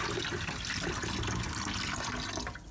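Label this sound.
running water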